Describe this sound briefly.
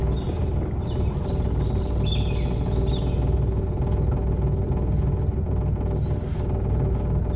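Small outboard motor running steadily at trolling speed, a constant low hum and rumble, with a few light knocks from the boat.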